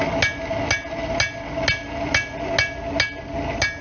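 Blacksmith's hand hammer forging a hot iron rod on an anvil: about nine steady blows, roughly two a second, each with a short bright metallic ring from the anvil and rod.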